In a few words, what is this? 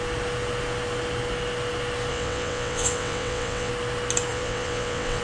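computer mouse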